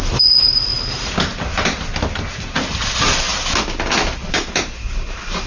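A large boxed indoor exercise bike being shifted and dragged: irregular knocks, scrapes and clatter of the heavy cardboard box, with a brief high-pitched squeal about half a second in.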